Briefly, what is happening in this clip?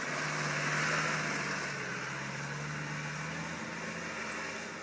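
Land Rover Discovery engine pulling at low speed through a boggy mud track, over a broad noise of tyres working through wet mud and water.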